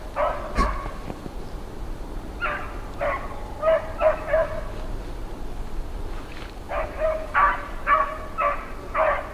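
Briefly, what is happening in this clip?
Beagles baying on a rabbit's trail: runs of short, pitched barks coming in clusters with brief gaps, the sound of the pack running a fresh rabbit.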